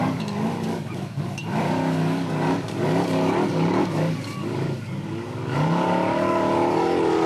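Formula Offroad buggy's engine revving hard under full load as it climbs a steep sand hill. The pitch rises and falls again and again with the throttle and wheelspin, then climbs and holds louder over the last couple of seconds.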